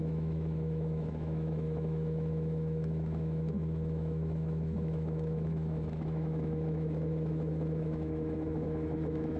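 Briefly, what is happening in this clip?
Outboard motor of a flats poling skiff running steadily at cruising speed, with a steady rush of wind and water over it.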